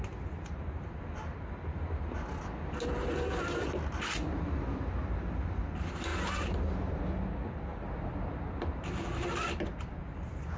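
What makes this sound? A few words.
drill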